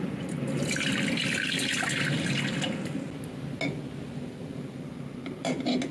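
Hot water poured from a metal bowl into a stainless steel saucepan, splashing for about three seconds. Then eggs are set into the pot, each knocking against the metal with a sharp click, once about four seconds in and twice more near the end.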